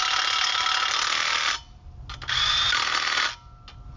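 Cordless impact driver running flex-plate bolts down into the crankshaft flange in two bursts: the first lasts until nearly two seconds in, and a shorter one of about a second follows shortly after.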